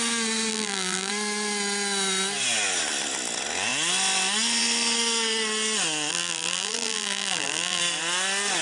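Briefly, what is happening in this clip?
Two-stroke chainsaw cutting into a birch trunk at full throttle, its pitch sagging and recovering as the chain bites.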